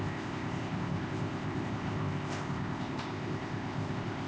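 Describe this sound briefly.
Steady low rumble and hiss of background noise in a street-food stall kitchen.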